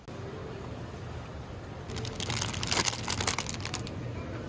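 Shopping cart rolling through a store aisle: a steady low rumble with rattling. The rattling gets busier from about two seconds in until near the end.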